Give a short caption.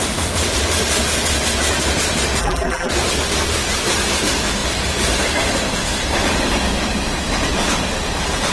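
Train passing close by at a grade crossing.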